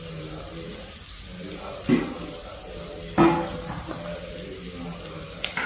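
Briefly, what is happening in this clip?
Sliced onions, chillies and curry leaves sizzling in oil in a non-stick pan while a spatula stirs them.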